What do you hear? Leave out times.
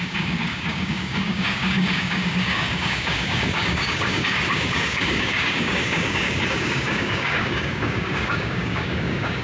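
Steam locomotive TKh05-353 passing with a train of vintage coaches. A low steady hum comes first as it draws near.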